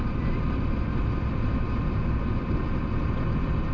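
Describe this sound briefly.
Chenglong heavy truck cruising at highway speed, heard from inside the cab: a steady engine drone and road rumble.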